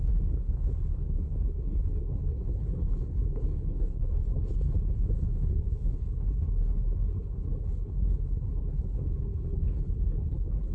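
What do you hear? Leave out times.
Car driving, a steady low rumble of road and engine noise heard from inside the cabin.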